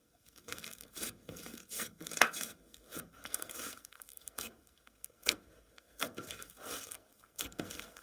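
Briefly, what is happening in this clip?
Thick green slime crackling and popping with sticky tearing sounds as it is stretched, folded and pressed by hand.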